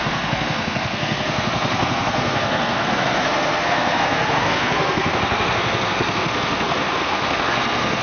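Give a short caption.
CH-47 Chinook tandem-rotor helicopters taking off and climbing away: a loud, steady rotor chop over turbine engine noise.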